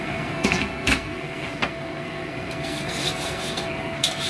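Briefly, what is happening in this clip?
Metal ladle stirring and scraping in a steel wok, with light clinks of metal on metal, over a steady hum.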